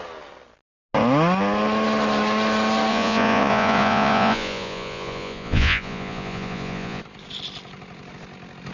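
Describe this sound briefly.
Chainsaw revving.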